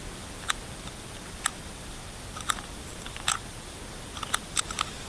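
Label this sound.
underwater clicks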